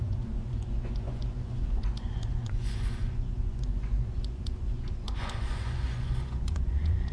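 A steady low room hum with faint scattered clicks, and two breathy exhalations, about two and a half and about five and a half seconds in, from a person holding a neck-muscle effort.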